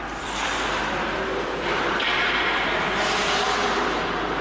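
Hockey skate blades carving and scraping on rink ice in a run of hissing swishes, the strongest about one and a half and three seconds in, over steady rink noise.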